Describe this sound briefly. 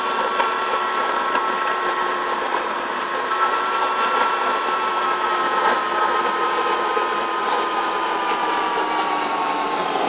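Car running on the road.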